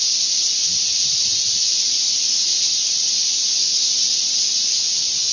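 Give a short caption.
Chorus of cicadas making a steady, high-pitched hissing drone.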